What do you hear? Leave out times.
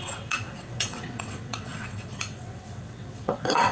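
Metal spoon and steel bowl clinking and scraping against a glass bowl as powdered spice is tipped in: a run of light clinks.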